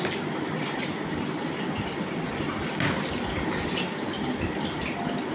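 Fingers mixing dal-soaked rice on a steel plate: faint, wet squishing and light scraping, with one sharp tap on the plate about three seconds in.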